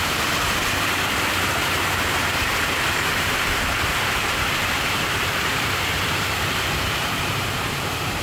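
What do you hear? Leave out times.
Small artificial rock waterfalls splashing into a garden pond.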